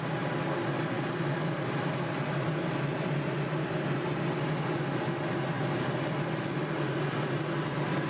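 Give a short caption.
Helicopter in flight heard from inside the cabin: the steady, loud drone of the engine and rotors.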